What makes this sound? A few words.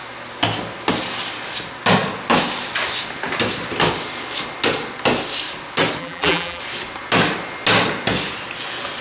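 plastering knife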